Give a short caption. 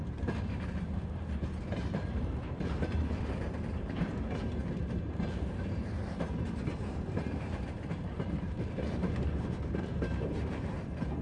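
Freight train of open-top gondola wagons rolling past, with a steady low rumble and wheels clicking and clattering irregularly over the rail joints.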